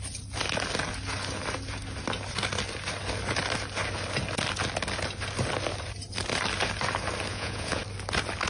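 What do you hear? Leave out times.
Reformed gym chalk blocks crunched and crumbled between the fingers: dense, irregular crackling and crunching of breaking chalk and powder, with a few brief pauses.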